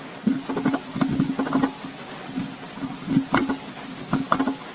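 Soft, close smacking and clicking sounds in short bursts, a busy spell in the first two seconds and a sparser one later: an infant long-tailed macaque suckling at its mother's nipple.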